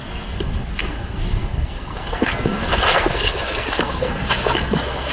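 Water sloshing and splashing in short irregular bursts, thickest in the middle, with a couple of sharp clicks over a low steady rumble.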